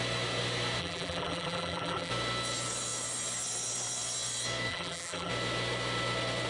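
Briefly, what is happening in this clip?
Table saw running steadily at speed with a constant motor hum.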